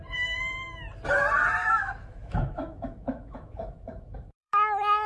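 A kitten meows: a short high meow about half a second in, then a louder, rougher cry, followed by a run of light taps. Near the end, after a brief break, a different cat starts a long, steady, lower meow that runs on.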